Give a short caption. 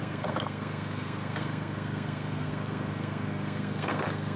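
Bissell Power Force Helix upright vacuum cleaner's motor running with a steady hum.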